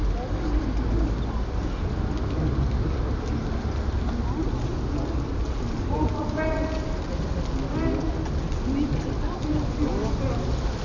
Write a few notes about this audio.
outside the cathedrale notre dame de rouen on a sunday afternoon, passersby and styrofoam ornaments blowing on a christmas tree